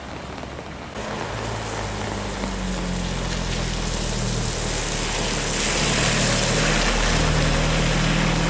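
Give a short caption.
BMW cars driving one after another through standing water on a flooded road, their tyres hissing and splashing through the water.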